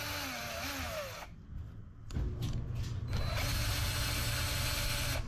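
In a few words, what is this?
power tool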